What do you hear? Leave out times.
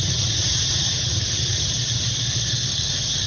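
Steady insect chorus outdoors: a constant high buzzing drone that doesn't change, over a low steady rumble.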